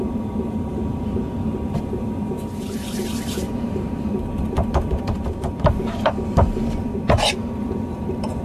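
Hands making pierogi: a soft rustle of dough, then a handful of sharp knocks and clinks of a metal spoon against a frying pan of filling, over a steady low hum.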